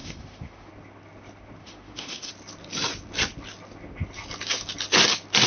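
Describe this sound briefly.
Clear plastic wrap being pulled, torn and crumpled by hand as it is stripped off a packaged metal radiator guard: irregular bunches of crinkling and tearing rustles.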